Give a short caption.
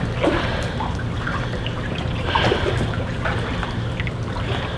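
Floodwater splashing and trickling in small, irregular splashes as a person wades through shin-deep water, over a steady low rumble.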